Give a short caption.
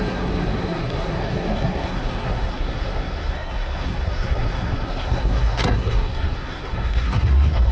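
Jet ski engine idling at slow speed with a steady low rumble, wind buffeting the microphone.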